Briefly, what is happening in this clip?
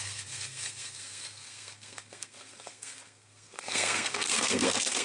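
Coarse salt pouring from a plastic bag into a plastic coolant reservoir.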